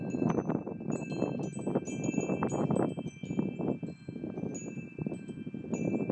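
Wind chimes ringing: many short, high metal tones struck irregularly, overlapping and ringing on. Underneath is a louder steady rushing sound.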